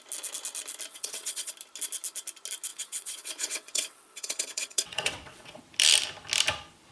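A socket ratchet clicking in quick runs as the swivel housing's top-pin bolts are spun down by hand. About four and a half seconds in it gives way to a few louder scraping rubs of metal being handled.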